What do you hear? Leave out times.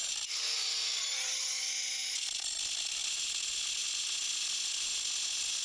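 Bosch GWX 18V-15 SC cordless angle grinder with an Expert Multimaterial disc cutting through 10 mm corrugated steel rebar. The grinding is steady and high-pitched throughout.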